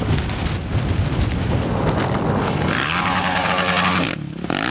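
Sport ATV engine running hard. About three seconds in, the engine note comes through clearly, breaks off briefly, then revs up and falls back near the end.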